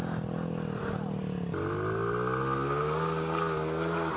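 Small pit bike engine running hard under throttle as the bike climbs a dirt hill, its pitch wavering up and down, with a change in tone about two seconds in.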